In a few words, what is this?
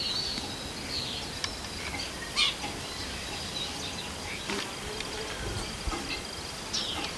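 birds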